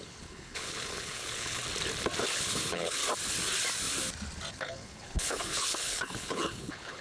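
Hot tempering and cucumber pieces in a metal pan sizzling as boiled dal water is ladled in about half a second in, the hiss swelling twice and fading, while a metal spoon stirs and scrapes the pan.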